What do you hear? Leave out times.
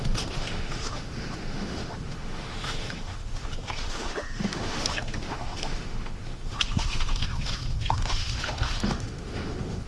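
Water splashing and sloshing as hands move in the shallows, over steady wind rumble on the microphone, with irregular crackly handling noises throughout.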